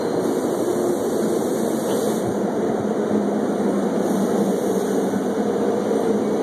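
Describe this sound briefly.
SEPTA Silverliner electric multiple-unit train rolling along the platform close by, a steady rumble of wheels and running gear with no horn.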